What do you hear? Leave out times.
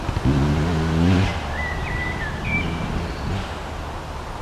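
KTM 200 EXC's single-cylinder two-stroke engine revving up through the gears and fading off among the trees.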